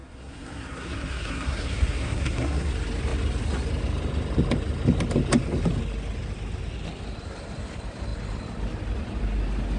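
A light truck's engine running close by, a steady low rumble that grows louder about half a second in and eases off later; a few sharp clicks sound around the middle.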